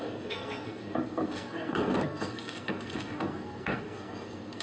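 Plastic vacuum bags of meat rustling and knocking as they are placed and arranged in the stainless-steel chamber of a vacuum packing machine, with several clattering knocks against the metal, the sharpest about four seconds in.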